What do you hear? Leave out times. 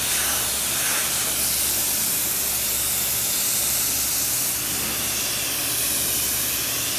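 Kärcher K3 Silent pressure washer jet hissing steadily as it sprays the excavator's painted steel bodywork, the spray sound shifting as the jet sweeps across the panel. A low steady hum runs underneath.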